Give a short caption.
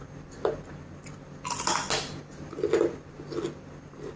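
A person chewing and biting crisp raw greens close to a clip-on microphone.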